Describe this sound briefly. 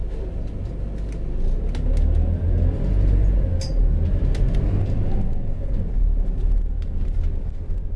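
Diesel engine of a Scania OmniLink articulated bus heard from inside the cabin, rumbling steadily at idle while the bus waits.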